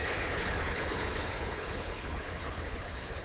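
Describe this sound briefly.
A Shinkansen bullet train passing at speed on the viaduct.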